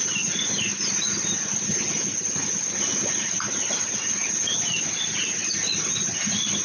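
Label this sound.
insects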